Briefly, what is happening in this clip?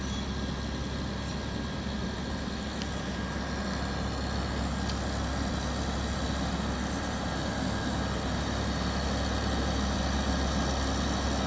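Diesel shunting locomotive's engine running with a steady low hum as it approaches slowly, growing steadily louder.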